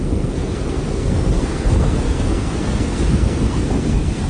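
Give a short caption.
Heavy hurricane-driven surf crashing and washing up the sand, with strong wind buffeting the microphone in a continuous low roar.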